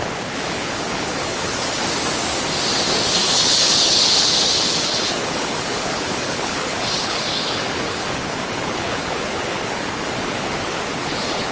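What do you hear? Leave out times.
Narrow-gauge (760 mm) steam tank locomotive hissing steam as it moves slowly, a steady hiss with several louder bursts of escaping steam.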